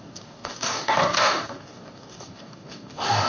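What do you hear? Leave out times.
Chopsticks and a metal spoon tapping and clinking against ceramic bowls as a person eats, with quiet chewing between.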